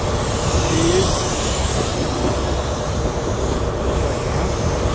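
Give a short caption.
Steady rumble and hiss of a train running on the line.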